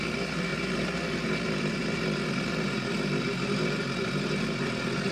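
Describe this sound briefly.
Gas chainsaw cutting into a green butternut log, its engine pitch wavering under load.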